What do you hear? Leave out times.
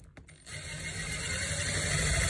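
Ridgid cordless drill spinning a 1¾-inch hole saw through a Lexan polycarbonate sheet.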